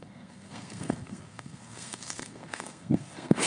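Footsteps: a run of irregular steps and scuffs, with a louder scuffing noise near the end.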